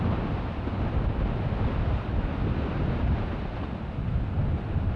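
Erupting lava fountains: a steady deep rumble and rushing noise, with wind noise on the microphone.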